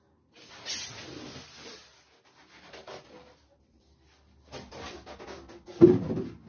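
Packaging being handled and pulled out of a large cardboard box: paper and cardboard rustling and scraping in several bursts, with a dull thump just after five and a half seconds in.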